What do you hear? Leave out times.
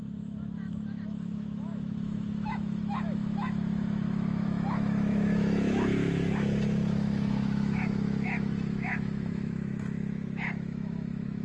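Side-by-side utility vehicle's engine running at a steady low speed while it tows a roping dummy through arena sand.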